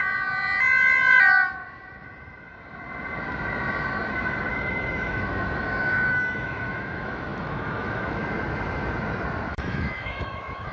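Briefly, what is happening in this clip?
Sirens of several emergency vehicles passing on a motorway, their two-tone calls alternating high and low and overlapping, over steady traffic noise.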